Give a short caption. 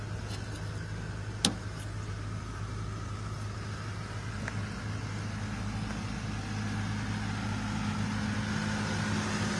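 Heavy machinery engine running steadily.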